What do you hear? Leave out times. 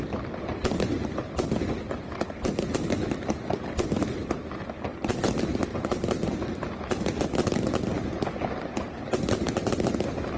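Mascletà fireworks going off without a break: rapid strings of firecracker bangs and aerial shells bursting overhead.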